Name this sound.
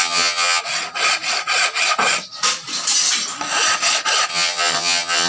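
wood scraping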